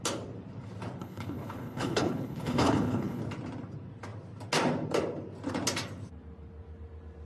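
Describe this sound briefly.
Glass sliding doors of a metal file cabinet being fitted and slid in their tracks.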